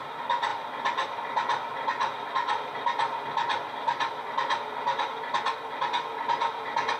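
Recorded Class 50 diesel engine sound (English Electric 16-cylinder) from a DCC sound decoder, played through a model locomotive's small speaker during its long cold-start sequence. It gives an uneven ticking beat of about three clicks a second, often in pairs, over a steady hum.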